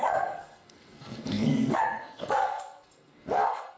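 An animal barking loudly: four short barks, one near the start, two close together about two seconds in, and one near the end.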